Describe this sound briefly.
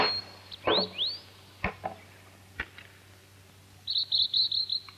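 Small birds chirping.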